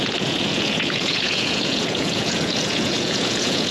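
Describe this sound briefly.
Two surf perch fillets pan-searing in hot olive oil in a small frying pan on a portable gas camping stove: a steady sizzle with fine crackles.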